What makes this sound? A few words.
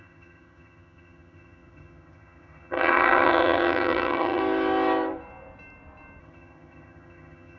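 train horn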